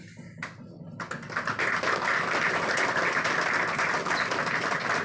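Audience applauding: dense clapping that starts about a second in and carries on loudly. A single sharp knock comes just before it.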